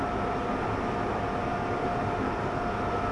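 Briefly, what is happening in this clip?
Running sound inside a Nagoya Municipal Subway N3000-series train with a Toyo IGBT-VVVF inverter: a steady rumble of the wheels on the rails, with thin high whines from the traction motors and inverter that drift slowly lower.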